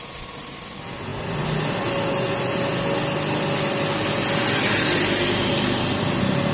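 Stick welding machine's cooling fan running behind its perforated front panel, a steady mechanical whir and hum that grows louder about a second in and eases off near the end.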